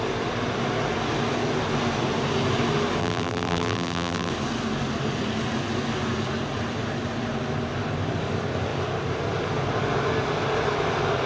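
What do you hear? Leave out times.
A field of crate late model dirt-track race cars running laps together, their crate V8 engines blending into one loud, steady drone.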